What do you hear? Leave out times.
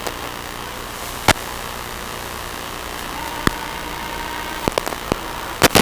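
Steady hiss from the small onboard camera microphone of a 210-size FPV racing quadcopter, broken by sharp crackling pops at irregular intervals.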